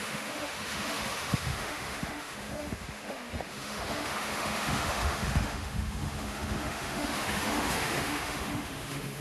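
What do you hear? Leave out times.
Small Baltic Sea waves breaking and washing onto a sandy beach, the surf swelling and easing several times, with wind buffeting the microphone.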